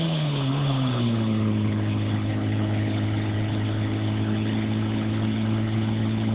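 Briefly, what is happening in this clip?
Portable fire pump's engine running fast.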